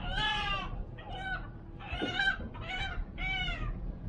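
Chickens calling, a quick string of short pitched calls, about six in four seconds.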